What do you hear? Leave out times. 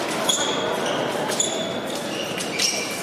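Épée fencers' footwork on the piste: repeated sharp stamps and taps with short high squeaks, over the steady murmur of a large hall.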